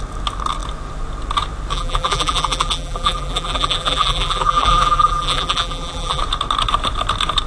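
Computer keyboard typing: quick, irregular key clicks, with one louder keystroke about five seconds in, over a faint steady background tone.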